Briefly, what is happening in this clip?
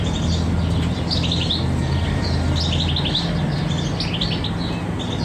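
Small songbirds chirping and twittering, many short high calls in quick runs throughout, over a steady low hum.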